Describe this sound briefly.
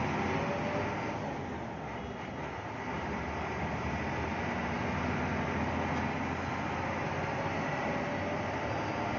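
Hino AK8 bus's turbodiesel engine pulling away and accelerating, heard from inside the cabin with the hiss of rain and wet road; its pitch climbs and drops back around two gear changes.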